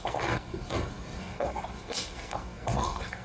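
Opaque white slime being kneaded and pressed by gloved hands: wet squishing, with irregular squelches and small air pops a few times a second.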